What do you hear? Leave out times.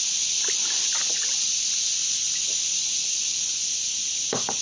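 Steady high-pitched chorus of summer insects, with a few scattered soft knocks.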